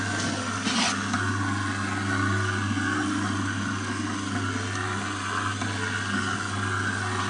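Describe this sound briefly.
Boilie dough mixer running steadily with a low hum, its six mixing fingers turning dough around a steel pot with a continuous scraping and rubbing.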